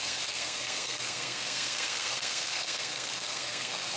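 Cauliflower and green onions sizzling in a nonstick frying pan over high heat as they are stirred with a spatula, with a steady hiss. The liquid has nearly cooked off and the cauliflower is starting to caramelize.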